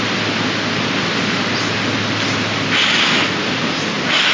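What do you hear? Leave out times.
A high, fast-flowing river rushes steadily.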